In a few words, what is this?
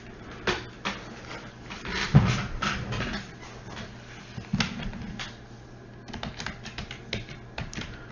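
keyboard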